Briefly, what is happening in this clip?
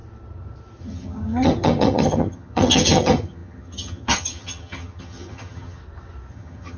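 Metal measuring spoons on a ring clinking and rattling against each other and the counter as flour is scooped and levelled: a scattered series of sharp clicks.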